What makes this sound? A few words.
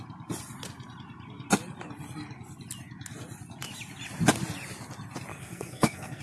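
hoe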